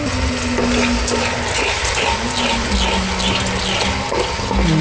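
A spoon stirring a thick, bubbling brown-sugar and coconut-milk mixture for biko in a pot, scraping and clicking against the pot's sides and bottom many times.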